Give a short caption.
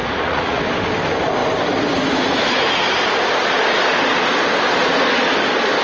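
Electric-hauled passenger train passing close by, its coach wheels clattering rhythmically over the rail joints.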